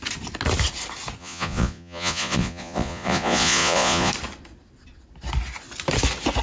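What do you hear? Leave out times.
Paper instruction sheets and packaging crinkling and rustling as they are handled, along with a plastic bag of seed beads, in three stretches.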